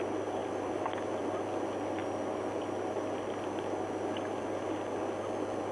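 Steady hum and hiss inside a parked police cruiser's cabin, with a faint click about half a second in.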